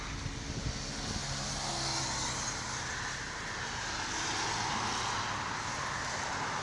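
Road traffic: cars going by, a steady wash of engine and tyre noise that swells and fades as vehicles pass.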